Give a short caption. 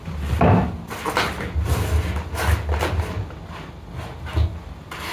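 A string of irregular knocks and clunks.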